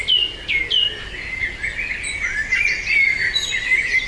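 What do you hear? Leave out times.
Birdsong: several birds chirping and trilling at once, some with rapid runs of repeated notes.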